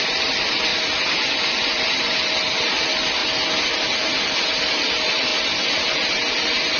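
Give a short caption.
Band sawmill running steadily: a constant even machine noise from the saw's motor and turning blade, with a faint steady tone underneath.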